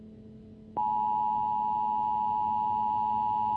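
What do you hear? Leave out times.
Emergency Alert System broadcast over a car radio, announcing a winter storm warning. It opens with two short, harsh bursts of the SAME header data tones.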